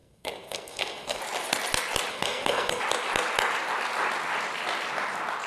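Audience applause rising after a moment of near silence, with a run of about nine sharp, louder claps in the middle.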